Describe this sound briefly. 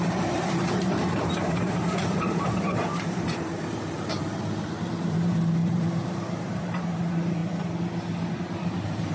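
Komatsu PC350-7 excavator's six-cylinder diesel engine running, its note rising and falling as the machine works its boom and arm.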